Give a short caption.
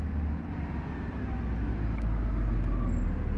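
An engine running close by.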